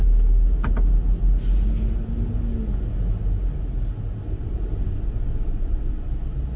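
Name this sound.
road traffic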